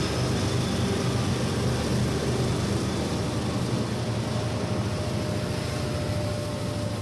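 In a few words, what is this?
freight train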